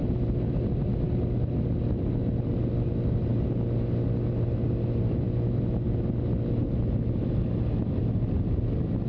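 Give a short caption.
Motorcycle engine running steadily at cruising speed, a constant hum with no gear changes, mixed with a low rush of wind on the bike-mounted microphone.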